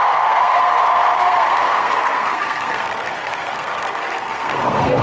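Studio audience applauding, loudest at the start and slowly dying down.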